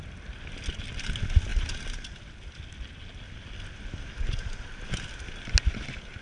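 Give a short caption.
Mountain bike ridden fast downhill on a dirt trail: steady tyre rumble and wind noise on the microphone, broken by frequent irregular knocks and rattles as the bike hits bumps.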